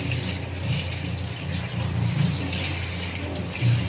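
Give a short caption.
Kitchen tap running while utensils are washed at the sink, with a steady low hum underneath.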